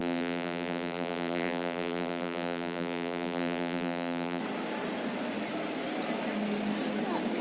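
Busy city street ambience: a steady hum of traffic with faint, overlapping chatter of passers-by.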